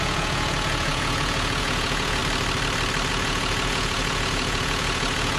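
Mercedes-Benz diesel engine of a 2006 Freightliner M2 service truck idling steadily, already warmed up, heard close at the open engine bay.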